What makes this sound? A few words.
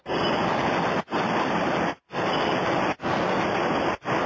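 floodwater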